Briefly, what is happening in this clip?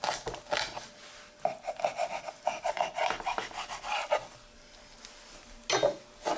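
Knife cutting through the crisp, well-baked crust of a spiral cheese pie (rrethenik) on a wooden board: a run of crunching crackles, with a few longer scrapes of metal against the wooden board.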